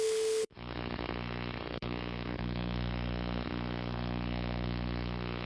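Television static hiss with a steady test-pattern tone, cut off sharply after just under a second. It gives way to a steady, dull low hum with many overtones and a faint crackly hiss, in the manner of an old TV or film soundtrack, with a brief dropout about one and a half seconds in.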